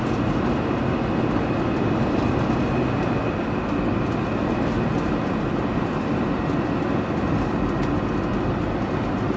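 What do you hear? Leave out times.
Steady car road and engine noise heard inside the cabin, with a low hum, while cruising at about 30 mph.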